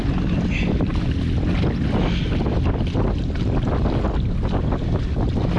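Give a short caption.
Jet ski running slowly in gear, with water rushing and splashing along the side of the hull where a barracuda is held in the flow to revive it. Steady throughout.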